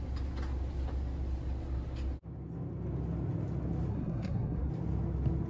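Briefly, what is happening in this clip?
Running noise inside a JR Shikoku 2000 series diesel express train: a steady low rumble of the diesel engine and the wheels on the rails.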